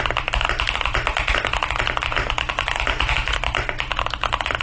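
Rapid, continuous touch-typing on a Neo80 mechanical keyboard fitted with Vertex V One switches and NK Sand keycaps. The board is built with a PC plate, all its foams and a two-layer tape mod.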